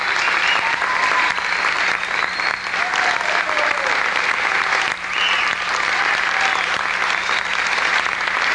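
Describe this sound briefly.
Theatre audience applauding steadily, a dense patter of many hands clapping at once.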